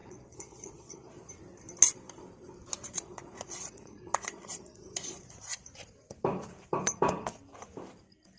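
Scattered light clinks, taps and handling knocks of steel kitchen utensils, a spoon and a large steel plate, with a sharp clink about one and a half seconds in and a cluster of louder knocks around seven seconds.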